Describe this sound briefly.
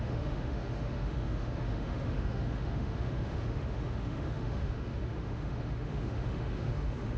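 Steady road noise inside a car cruising on a highway: a constant low rumble of tyres and engine, with no change in pitch or level.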